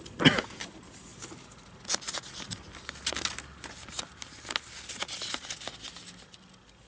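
Plastic Blu-ray case being handled and turned over: scattered clicks and rustles, with sharper clicks about half a second and two seconds in.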